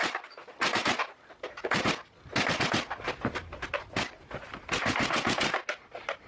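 Two-stroke engine of a Stihl MS290 chainsaw with an MS390 top end, sputtering and backfiring in about six ragged bursts of rapid pops as it is pull-started, each time firing briefly (once for nearly two seconds) and dying again. Its decompression valve pin broke and the owner suspects it has damaged the cylinder or piston.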